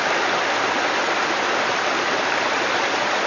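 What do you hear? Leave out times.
Rocky mountain stream rushing and splashing over boulders and small cascades in a steady, unbroken rush of water.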